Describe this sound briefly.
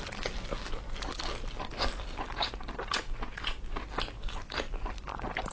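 Close-miked eating of stewed pork: biting into and chewing the meat and skin, with many short, sharp mouth clicks and smacks.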